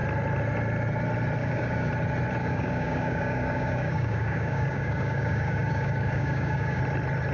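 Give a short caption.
Royal Enfield Interceptor 650's parallel-twin engine running at a steady pitch, picked up close by a handlebar-mounted camera.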